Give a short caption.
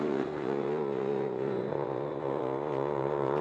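Pit bike's small engine heard onboard while racing, its pitch climbing under throttle and dropping back again and again as the rider accelerates, shifts and slows for corners.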